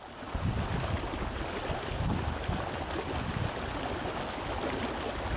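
Shallow stream water flowing and splashing steadily over rocks, fading in at the start.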